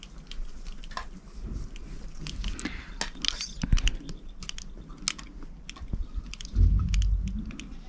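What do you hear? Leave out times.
Eating sounds: irregular small clicks and smacks of chewing.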